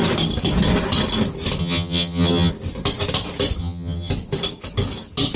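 Wire whisk beating a thin batter in a glass bowl, its wires clicking quickly against the glass; the clicking thins out to a few scattered taps about three and a half seconds in.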